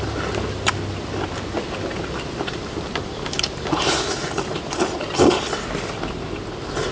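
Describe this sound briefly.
Two people eating stir-fried noodles fast: chewing.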